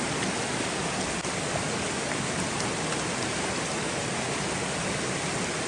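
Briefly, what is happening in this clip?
Mountain stream flowing over rocks and a small cascade: a steady, even rush of water.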